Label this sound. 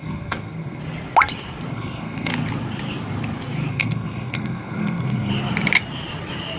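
food preparation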